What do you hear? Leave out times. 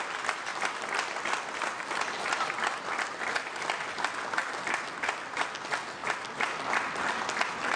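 Audience applauding in a hall.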